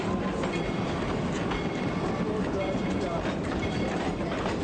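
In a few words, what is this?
steam train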